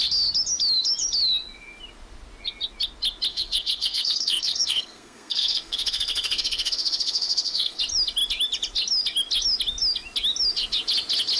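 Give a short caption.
A lark, the branjangan or Horsfield's bush lark, singing a fast, continuous stream of high chirps and quick up-and-down sweeping notes, broken by a few brief pauses.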